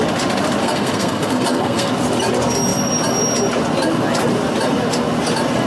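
A city bus's turn-signal relay ticking steadily, a few ticks a second, over the low hum of the bus's engine as it turns at low speed.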